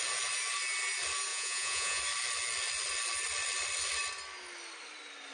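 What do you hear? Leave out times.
Angle grinder cutting into a steel yard-tractor wheel rim with a steady, high-pitched grind.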